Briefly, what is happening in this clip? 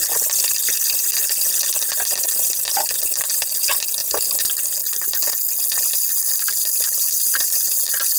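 Pieces of turmeric-coated dhela fish shallow-frying in hot oil in a nonstick pan, sizzling steadily with a constant crackle of small pops.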